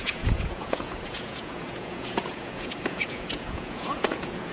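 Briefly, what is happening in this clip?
A tennis rally on a hard court.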